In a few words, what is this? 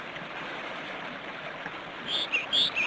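stream and birds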